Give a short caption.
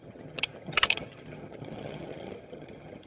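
Mountain bike rolling along a dirt singletrack trail: a steady rumble of tyres and wind, with sharp clacks and rattles as the bike goes over bumps.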